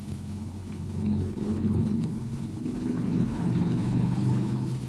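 A low rumbling, motor-like drone that swells about a second in and eases off near the end.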